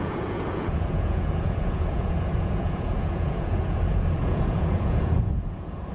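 Road and engine noise inside a moving car's cabin: a steady low rumble with tyre hiss. The sound changes abruptly about a second in and dips briefly about five and a half seconds in.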